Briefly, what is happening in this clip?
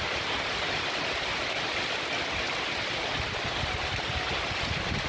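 Heavy rain pouring steadily onto a wet paved street and the leaves of a tree, a dense, even hiss of falling water.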